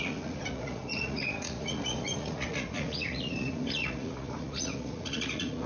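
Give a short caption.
Mynah calling from close by: a quick, varied run of chirps, sweeping whistles and clicks, heard over a low steady hum.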